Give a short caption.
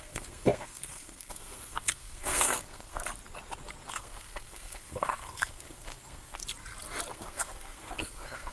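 Close-up eating sounds of a person chewing a mouthful of rice and omelette eaten by hand: wet mouth clicks and lip smacks scattered through.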